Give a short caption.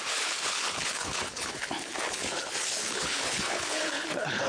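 A person scrambling up a steep bank of dry fallen leaves and undergrowth.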